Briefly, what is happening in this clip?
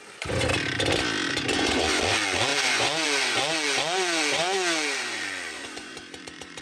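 Husqvarna two-stroke chainsaw being started: a few short bursts of noise.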